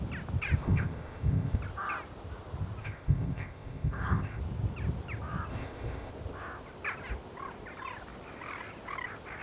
Suchy Las, road surrounding the landfill site - a flock of birds passing above
Poland, 3 February 2013